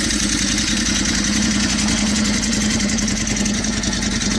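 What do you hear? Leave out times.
Ducati 1098's L-twin engine, with a modified exhaust, idling loud and steady.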